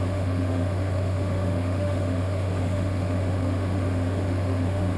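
Steady low hum with a faint hiss over it, unchanging throughout; no distinct sound stands out.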